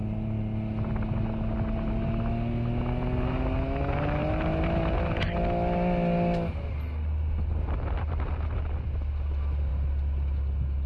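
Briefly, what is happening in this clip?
An off-road vehicle's engine running under changing throttle.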